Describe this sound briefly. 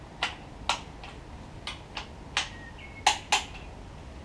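Metal hand tools clicking and clinking against a Subaru engine's timing-end bolts and parts as they are checked for tightness: irregular sharp clicks, often two in quick succession.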